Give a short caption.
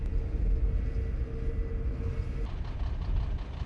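Steady low outdoor rumble.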